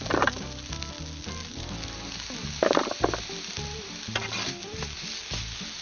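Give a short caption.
Garlic rice and steak sizzling on a hot square iron griddle plate, with a metal turner and meat fork scraping and clicking against the plate as the rice is stirred and chopped.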